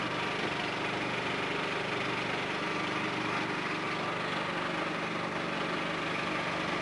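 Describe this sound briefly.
Cinemeccanica 35/70mm film projector running steadily.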